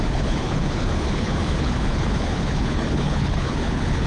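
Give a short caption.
Steady rushing of water from a mountain stream or waterfall.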